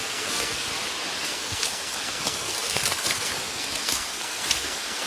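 Small waterfall, about six metres high, rushing steadily with falling water. A few faint light clicks sound over it.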